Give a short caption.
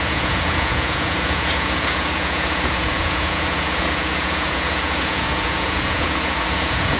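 Steady hiss and hum of equipment and ventilation in a ship's ROV control room, heard through the open audio feed, with a few faint steady tones and occasional small ticks.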